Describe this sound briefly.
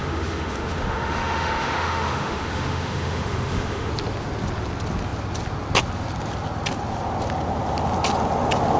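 A bus and cars passing on a wet road.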